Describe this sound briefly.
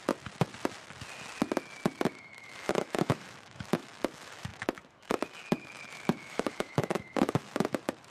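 Mascletà firecrackers going off in a continuous rapid barrage of sharp bangs, on the ground and bursting in the air.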